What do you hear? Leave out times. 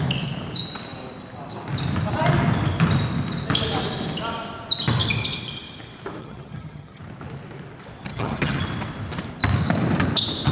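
Indoor basketball game on a hardwood court: sneakers squeaking in short high chirps and the ball bouncing as it is dribbled, under indistinct players' voices.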